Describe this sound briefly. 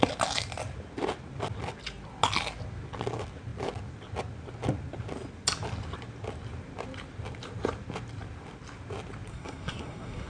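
Eating sounds of crisp bites and chewing, starting with a bite into a raw cucumber. Sharp crunches come scattered throughout.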